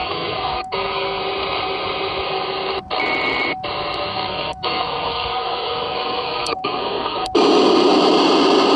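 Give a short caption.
CB radio receiver on 27.255 MHz hissing with static in sideband mode, with faint steady tones from weak signals in the noise and about ten brief dropouts as its controls are worked.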